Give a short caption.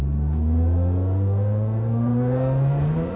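Tuned Honda Civic Type R (FK8) turbocharged 2.0-litre four-cylinder under hard acceleration, heard from inside the cabin.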